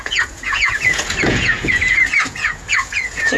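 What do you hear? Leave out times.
Hens clucking with a rapid run of short, high calls that slide downward in pitch.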